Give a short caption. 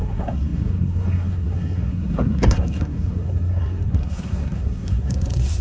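Small boat's outboard motor idling with a steady low hum, with scattered light clicks and knocks.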